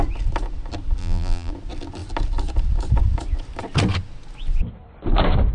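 Hand screwdriver turning screws into a boat speaker's trim ring in the fiberglass panel: a run of irregular clicks and scrapes, a louder knock about three and a half seconds in, and a loud, longer burst of noise about five seconds in.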